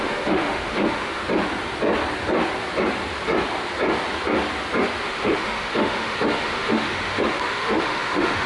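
Two-cylinder BR Standard Class 5MT 4-6-0 steam locomotive No. 73082 working a train, its exhaust beating evenly at about two chuffs a second and slowly fading.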